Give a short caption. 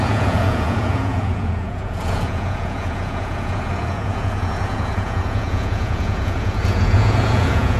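Mack diesel engine of a 2007 Mack Granite dump truck running, heard from inside the cab. The engine speed comes up above idle.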